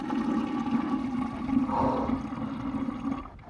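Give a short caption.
A man urinating into a container.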